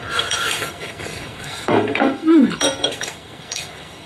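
Chopsticks scraping and tapping against a ceramic rice bowl as food is shovelled into the mouth, then sharp clacks about two seconds in as the bowl and chopsticks are set down on a wooden table, with a short falling tone among them and a few lighter clicks after.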